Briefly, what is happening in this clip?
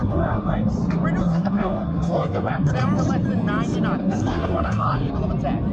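Distant F-22 Raptor's twin turbofan jet engines giving a steady, loud rumble as it flies across the sky, with people's voices over it.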